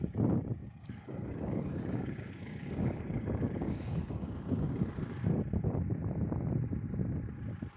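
MTZ tractor's diesel engine running at idle: a low rumble that rises and falls in level.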